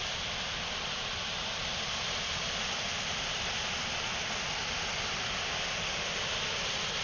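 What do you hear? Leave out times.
Waterfall pouring over a concrete dam spillway.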